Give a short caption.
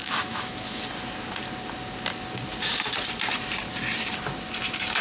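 Fingers handling the paper pages of a photo book: small clicks and scratches on the paper.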